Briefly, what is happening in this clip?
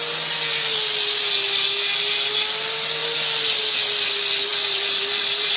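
Electric angle grinder running against a cow's hoof, grinding down the horn of the sole.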